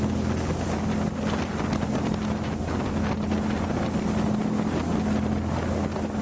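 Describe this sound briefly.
A boat's engine running steadily underway, a constant low hum, with wind buffeting the microphone.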